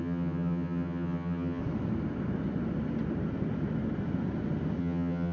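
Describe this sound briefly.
Steady in-flight cabin noise of a Boeing 737-800: its CFM56-7B engines and the airflow over the fuselage make an even, unbroken low rumble with a faint steady hum.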